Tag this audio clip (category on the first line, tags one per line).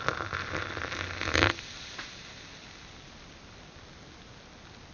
Sound effects > Human sounds and actions
beverage
drink
filling
glass
liquid
pouring
splash
water